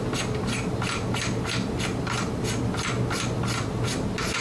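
Flash hider being screwed by hand onto the threaded muzzle of a Charles Daly N4S 12-gauge shotgun barrel: a run of short metallic clicks and scrapes, about three a second, as the threads turn.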